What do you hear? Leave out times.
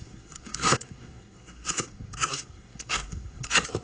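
A cleaver slicing through a crunchy fresh root onto a wooden chopping board.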